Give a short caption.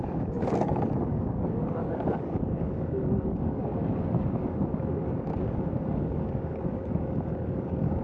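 Wind rushing over the microphone and road noise from a vehicle moving along a street, with a steady engine hum for much of the time.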